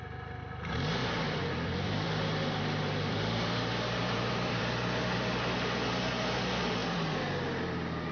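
Toyota forklift engine revved from idle by the accelerator pedal. About half a second in it climbs quickly, holds at high revs for several seconds, then drops back to idle near the end. The rev is a test after the gas regulator's knob was closed a little to cure a rough idle.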